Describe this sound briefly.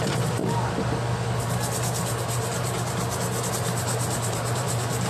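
Steady electrical hum and fan noise at a workbench, with a few small clicks and knocks from a circuit board and tools being handled.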